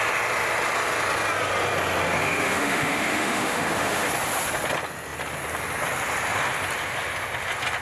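Off-road 4x4 engine working hard as the vehicle climbs through deep snow, revs rising, with the wheels spinning and throwing snow. The sound drops off about four and a half seconds in.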